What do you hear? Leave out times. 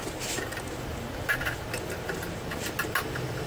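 Scattered clicks and knocks of a table fan's plastic rear housing and screwdrivers being handled as the housing is opened up.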